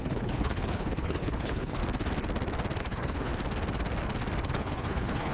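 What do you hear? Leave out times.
Beechcraft Bonanza B35's air-cooled flat-six engine and propeller running steadily, close up from the engine cowling, with wind buffeting the microphone.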